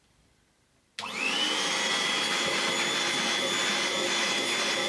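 Vintage Moulinex 250 hand-held mains vacuum cleaner switched on about half a second in: its 250-watt motor spins up with a quickly rising whine, then runs steadily at a high pitch.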